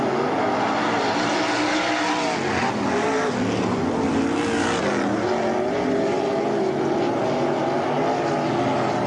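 Several winged sprint cars' V8 engines running hard on a dirt oval, layered and overlapping, each rising and falling in pitch as the cars lap. About halfway through the sound gets brighter and harsher for a couple of seconds.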